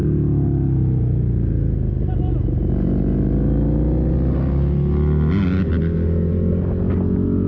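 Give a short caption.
Motorcycle engine accelerating through the gears while riding.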